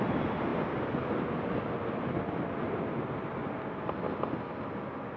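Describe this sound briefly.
Yamaha RX two-stroke motorcycle engine accelerating.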